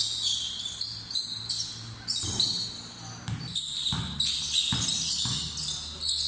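A basketball bouncing on a hard outdoor court, a few separate thuds, with players' voices and a busy high-pitched noise throughout.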